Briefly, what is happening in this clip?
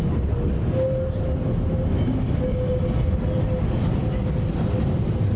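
Vintage train rolling slowly, heard from an open-sided carriage: a steady low rumble of wheels and running gear.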